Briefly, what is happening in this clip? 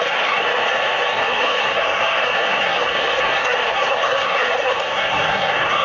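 Dirt-track race car's engine running hard, heard from inside the cockpit with a mechanical rattle, its pitch rising and falling a few times through the laps.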